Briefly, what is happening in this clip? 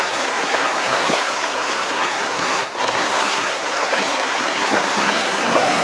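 Shallow river rushing over rapids: a steady, full rush of running water.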